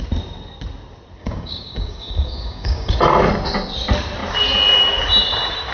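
Basketball bounced a few times on a wooden gym floor before a free throw. About three seconds in, a loud bang as the shot hits the rim, followed by sneakers squeaking on the court during the rebound.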